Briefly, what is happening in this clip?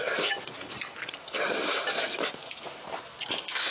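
Several loud slurps of sauce-coated noodles from Northeastern sticky malatang, with chewing between them and chopsticks clicking against a glass bowl.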